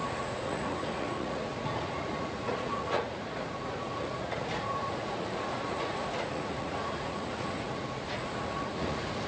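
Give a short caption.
Car assembly-plant machinery noise: a steady mechanical din with a constant high whine and a few scattered clanks.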